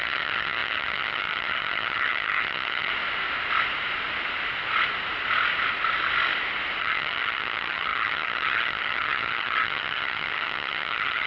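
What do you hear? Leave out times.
Muffled riding noise of a dirt bike on a muddy trail.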